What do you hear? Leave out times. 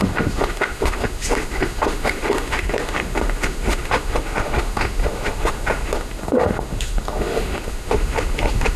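Close-miked chewing and biting of gumbo with rice, shrimp and sausage: a dense, steady run of short mouth clicks and smacks.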